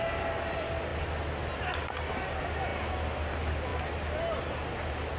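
Ballpark crowd murmur with one sharp crack about two seconds in as a pitch reaches the plate, from the ball meeting the bat or the catcher's mitt.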